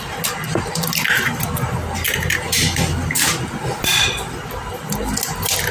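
Raw eggs being cracked and dropped one at a time into a glass bowl of raw seasoned chicken pieces: short shell taps and wet, squishy drops. The sharpest tap comes about four seconds in.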